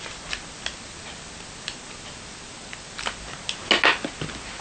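Plastic Heinz ketchup squeeze bottle being handled: a few faint clicks and ticks, a short sharp noise about three and a half seconds in, then a dull thump near the end as the bottle is set down on the table.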